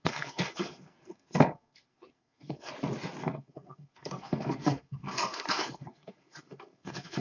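Cardboard shipping case being handled and tipped, its sides scraping and rustling, with light knocks as the boxed tins slide out into a plastic bin; one sharper knock about a second in.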